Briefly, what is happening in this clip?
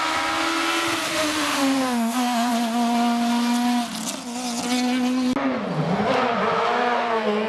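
Rally cars driven hard on a stage: engines at high revs rising and falling with throttle and gear changes, with tyres squealing and skidding.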